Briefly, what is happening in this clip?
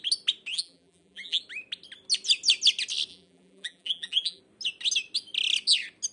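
European goldfinch singing: phrases of quick twittering chirps and trills separated by short pauses.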